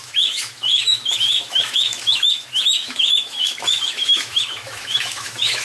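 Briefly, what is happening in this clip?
A flock of about fifty ducklings peeping constantly and all together, a dense chorus of short high chirps.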